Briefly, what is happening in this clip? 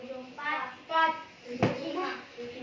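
Children's voices in a small room.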